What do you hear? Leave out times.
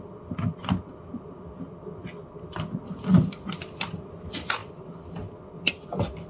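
Scattered light clicks, taps and scrapes.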